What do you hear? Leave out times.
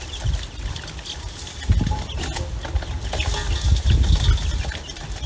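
A small flock of chicks and ducklings peeping and cheeping while they feed, faint and scattered.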